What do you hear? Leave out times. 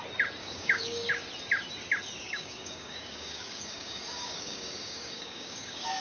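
Several birds calling in bursts of quick repeated notes, with scattered single chirps, over a steady high insect hum.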